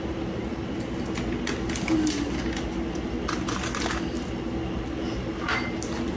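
Scattered small clicks and rustles as a small plastic packet is shaken out over a bowl and sprinkles are handled in another bowl, with a sharper click about five and a half seconds in. A faint steady low hum runs underneath.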